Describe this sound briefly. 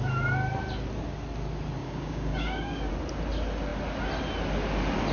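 Young kitten mewing.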